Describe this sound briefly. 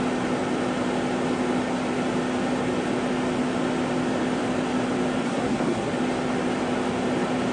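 A 1978 GE Dual Wave microwave oven running steadily: a constant low hum over the whir of its fan.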